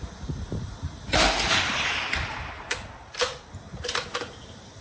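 A single rifle shot from a Rossi RB22M .22 WMR firing a CCI 40 grain total metal jacket round, a sharp crack about a second in with a long echoing tail. Several fainter sharp cracks follow over the next three seconds.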